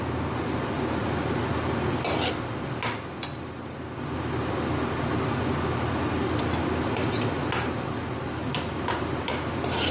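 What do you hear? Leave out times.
Metal ladle and spatula scraping and clanking against a stainless steel wok as fried rice is stir-fried.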